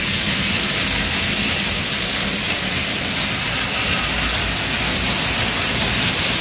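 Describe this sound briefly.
Model freight train cars rolling past on the track: a steady, faint hiss and rattle of small wheels on rail.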